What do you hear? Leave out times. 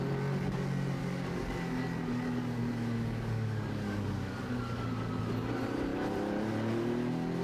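Metro 6R4 Clubman rally car's 3-litre V6 engine heard from inside the cabin, pulling hard and revving up and down through the gears, its pitch rising and falling again and again.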